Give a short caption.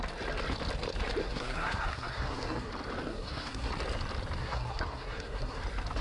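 Mountain bike riding down a dirt forest trail: tyres running over the ground and the bike rattling and knocking over bumps.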